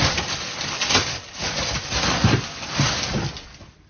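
Thin plastic packaging bag crinkling and rustling in irregular bursts as a garment is pulled out of it, dying away near the end.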